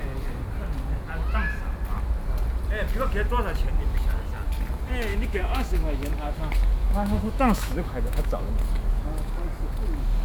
Penglai Park, Shanghai - in the park
Sitting in the park's entrance, Nearby residents into and out of the park, Binaural recording, Zoom H6+ Soundman OKM II